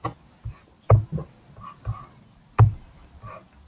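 Irregular clicks and knocks of a Chromebook being operated, about seven in four seconds, the loudest about a second in and near three seconds in.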